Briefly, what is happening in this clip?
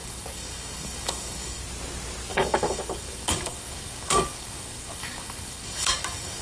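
Sharp clicks and knocks of a semi-automatic .223 rifle being taken apart and fitted with a new stock and bipod.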